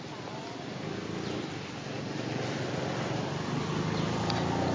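An engine running with a steady low hum, slowly getting louder.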